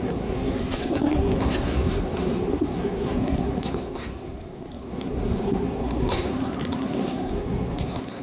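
Clumpy homemade slime with foam beads being squeezed and kneaded by hand: irregular soft squishing with scattered small clicks and crackles.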